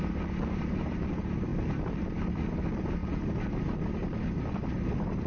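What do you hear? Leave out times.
TVS Radeon's 110cc single-cylinder air-cooled engine running steadily as the motorcycle rides along the highway. The engine is on the last of its half-litre of fuel and has begun to jerk.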